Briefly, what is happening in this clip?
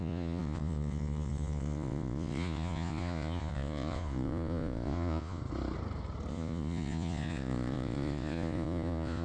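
Sport quad's engine running under the rider, revving up and down as it is ridden over rough field ground.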